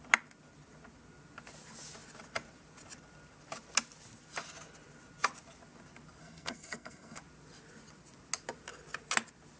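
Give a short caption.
Scattered small clicks and scrapes of DDR3 SODIMM RAM modules being handled and slid in and out of an iMac's memory slot.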